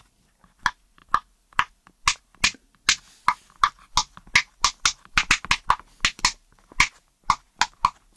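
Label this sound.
fidget toy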